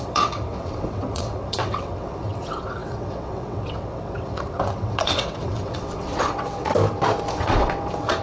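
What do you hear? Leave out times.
Kitchen handling sounds: scattered clicks and knocks from a refrigerator door, a plastic milk jug and a glass.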